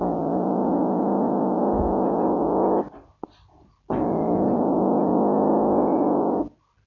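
Kitten growling to guard its toy from another kitten: two long, low, steady growls of about three seconds each, with a pause of about a second between them.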